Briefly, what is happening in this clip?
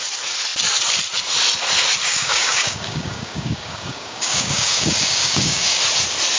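Water jet spraying onto a car wheel and brake drum, rinsing off iron-dissolving wheel cleaner.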